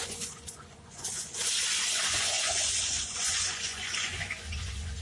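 Dry branches crackling and rushing as an excavator's wood grapple swings its bundle onto a brush pile, with the excavator's engine humming low underneath.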